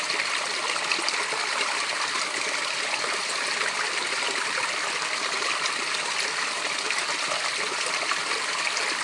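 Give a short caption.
Small waterfall running steadily: an even, unbroken rush and splash of water, mostly bright hiss with little low rumble.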